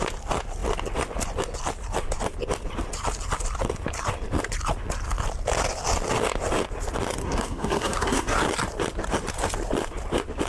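Hard, sweet frozen purple ice bitten and chewed up close: a rapid, irregular run of crisp crunches and cracks.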